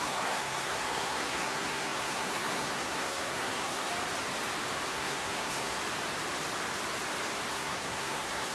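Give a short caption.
Steady rain falling on banana leaves and surrounding foliage, an even hiss with no change in strength.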